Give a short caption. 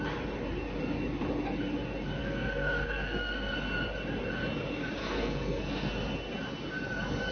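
Toilet and kitchen paper roll converting line running.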